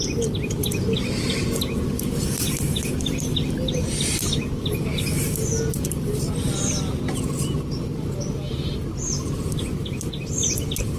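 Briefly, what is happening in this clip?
A small bird chirping over and over.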